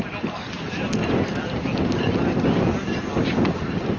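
Wind buffeting the camera microphone, a steady low rumble, with faint voices talking in the background.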